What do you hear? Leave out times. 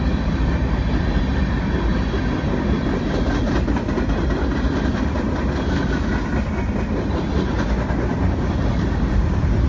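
Freight cars of a long train (tank cars, boxcars and covered hoppers) rolling past close by: a steady rumble of steel wheels on rail with clickety-clack over the rail joints, and a faint squeal of wheels at times.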